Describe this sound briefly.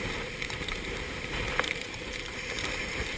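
Gale-force wind and breaking seas rushing past the stern of a Contessa 32 sailboat running downwind. The sound is a steady, heavy rush of wind and water.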